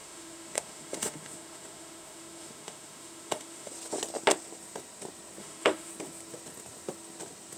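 Kittens scampering and pouncing on carpet and fluffy toys: scattered soft taps and thumps, the loudest about four and five and a half seconds in.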